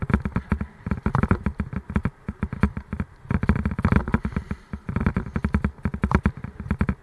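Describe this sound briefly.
Raleigh Mustang Elite bicycle rattling and knocking over a rough road surface, picked up by a camera mounted on the bike.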